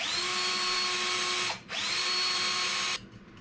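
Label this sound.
drill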